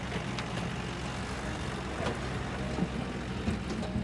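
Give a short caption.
Diesel engines running steadily: a Komatsu PC58 mini excavator working, with a dump truck close by. Scattered knocks and clatter of brick rubble under the bucket come through several times.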